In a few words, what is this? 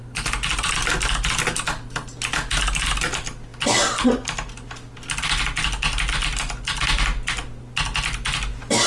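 computer keyboard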